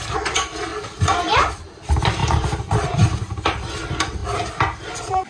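Metal spatula scraping and clicking against a frying pan while stirring dry flour as it toasts, with a metal spoon clinking as it stirs caramelised sugar in a second pan. Irregular sharp ticks and scrapes run throughout.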